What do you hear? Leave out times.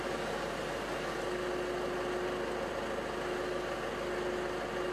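A machine engine running steadily at a constant speed, with an unchanging whine.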